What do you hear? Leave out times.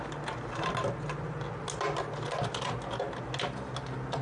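Thin plastic of an empty soft-drink bottle crackling and clicking as it is squeezed and cut with scissors to make a hole.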